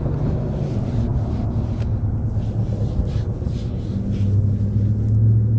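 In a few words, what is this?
vehicle engine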